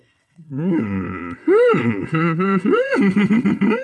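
A man's wordless excited vocal sounds: a falling groan about a second in, then three drawn-out moans that rise and fall in pitch. They are sounds of delight at handling a new action figure.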